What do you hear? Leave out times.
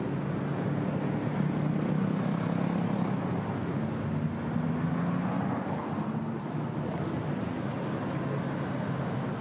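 City street traffic: the steady hum of road vehicles.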